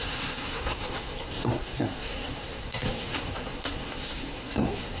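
Oracle cards being gathered up and stacked on a cloth-covered table: a few sharp taps of card on card, the loudest near the end.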